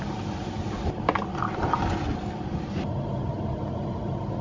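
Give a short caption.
Steady mechanical hum of a running appliance.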